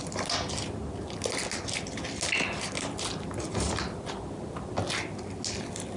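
Fluffy white slime with shaving cream mixed in, being squeezed and stretched by hand. It gives faint sticky crackles and small pops here and there.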